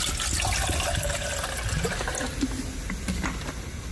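Water poured from a bottle into a small metal camping kettle, trickling and splashing; the pour is loudest in the first two seconds, then tails off.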